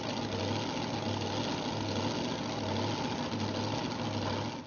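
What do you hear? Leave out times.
Engines of a multi-engine modified pulling tractor idling.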